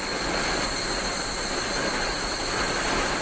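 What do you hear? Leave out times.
Rain falling on a car's roof and windows, heard from inside the cabin: a steady, dense hiss with a few steady high-pitched tones above it.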